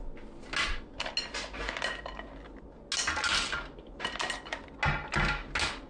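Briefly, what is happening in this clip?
Shell-on crab legs and clusters clacking and knocking on a metal baking tray as they are laid down one after another, in irregular uneven knocks.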